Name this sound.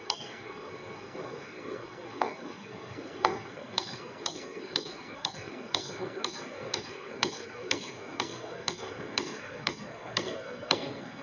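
wood chopping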